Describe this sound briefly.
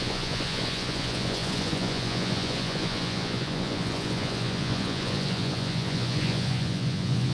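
Falcon 9 first stage's nine Merlin 1D engines during liftoff and early ascent.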